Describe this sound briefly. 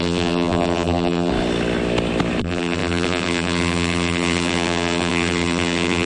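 Chainsaw running steadily at a constant pitch.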